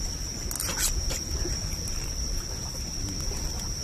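Crickets chirping in a steady, high, unbroken chorus, with a brief clatter about a second in.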